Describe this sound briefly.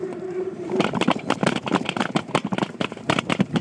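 Mountain bike with a handlebar-mounted phone.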